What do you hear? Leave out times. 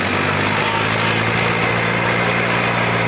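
Old diesel tractor engine running hard under load as the tractor churns through deep mud, throwing out black smoke. Its steady drone grows louder as it comes closer.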